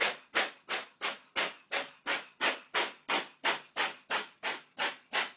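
A cat sneezing over and over in a rapid, evenly spaced run of short noisy bursts, about three a second.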